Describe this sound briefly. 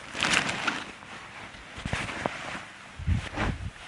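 Clothes being rummaged through by hand.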